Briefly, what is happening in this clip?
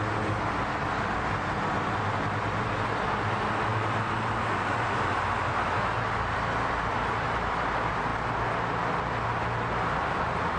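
Car engines running amid steady traffic noise, with engine tones shifting in pitch as vehicles idle and pass.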